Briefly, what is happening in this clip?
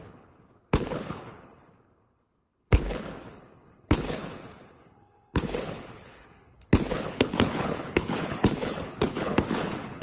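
Rifle gunfire from several shooters.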